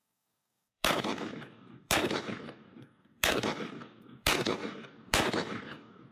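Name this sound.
rifle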